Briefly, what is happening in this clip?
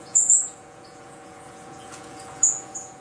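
A mixed aviary flock of small estrildid finches calling.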